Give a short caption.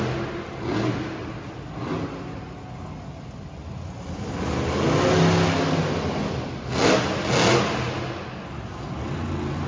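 Monster truck engine revving in three long swells.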